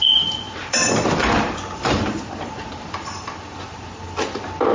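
Refrigerator door being opened and shut while a jar is taken out: a brief high squeak near the start, then several separate knocks and clunks, the sharpest one near the end.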